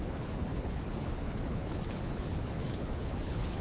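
Satin crinkle ribbon rustling and crinkling faintly as fingers pleat and press it onto a card disc, over a steady low hum.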